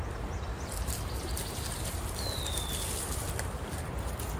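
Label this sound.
bird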